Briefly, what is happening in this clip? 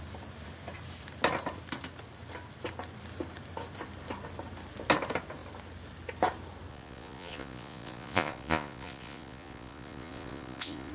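Stuffed salmon sizzling in a wire grill basket over hot charcoal: a steady hiss broken by scattered sharp pops and crackles.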